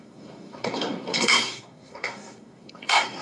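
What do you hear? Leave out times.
Ceramic plates and bowls clinking and clattering against each other as they are lifted from a dishwasher rack and stacked into a pile, in several short clusters of clinks with quiet gaps between.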